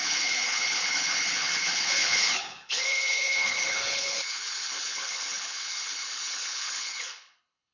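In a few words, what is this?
cordless drill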